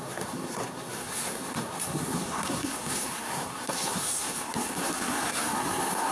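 Snap fasteners on a jet boat's fabric cover being popped loose by hand: a run of sharp, irregular snaps over rustling fabric.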